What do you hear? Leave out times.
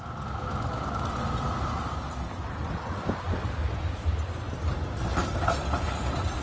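City street traffic with trams passing.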